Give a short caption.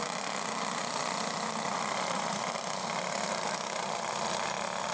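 A pack of flathead-class racing go-karts running together at racing speed on a dirt oval, their small engines making a steady, loud, dense buzz.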